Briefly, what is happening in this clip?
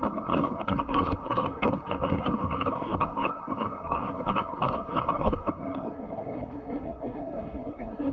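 Muffled rush of stream water heard underwater, with many small clicks and crackles throughout.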